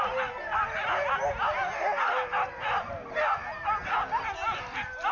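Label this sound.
sled dogs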